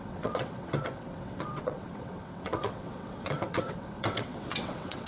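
Keys being pressed one after another on a Western Electric 2500 touch-tone phone's keypad to dial a number: about a dozen sharp clicks, irregularly spaced, several followed by a short touch-tone beep.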